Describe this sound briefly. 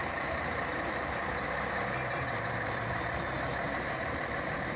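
Scania diesel engine of a Viação Cometa Flecha Azul coach running as the coach drives slowly away, the sound fading gradually.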